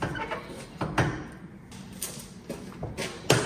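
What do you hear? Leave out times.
About a dozen irregular knocks, clunks and clicks from handling things in and around an old Toyota RAV4's cabin and door.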